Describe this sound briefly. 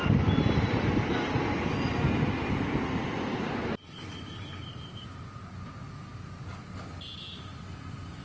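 Loud, steady din of heavy hydraulic excavators working as they bring down a concrete bridge pillar, mixed with the crunch and rumble of breaking concrete and rubble.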